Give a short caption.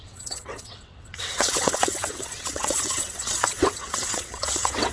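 An Irish Setter licking and biting at a garden hose spray nozzle, with irregular clicks and laps.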